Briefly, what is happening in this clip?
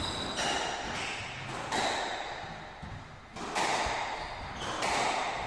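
Squash rally.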